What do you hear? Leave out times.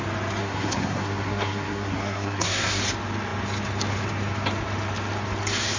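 Snack packaging machine running with a steady electrical hum and light clicking.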